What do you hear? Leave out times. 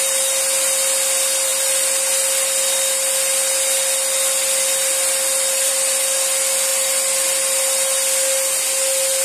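Nankai portable electric paint sprayer's turbine blower running steadily, with a high whine and the hiss of air and paint from the spray gun.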